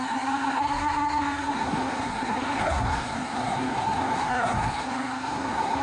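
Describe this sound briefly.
Brushless motors and propellers of a 5-inch FPV quadcopter whining, heard from its onboard camera: a steady hum at low throttle.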